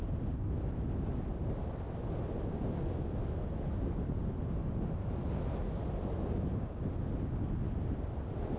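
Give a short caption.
Wind buffeting the microphone: a steady, loud low rumble with no distinct events.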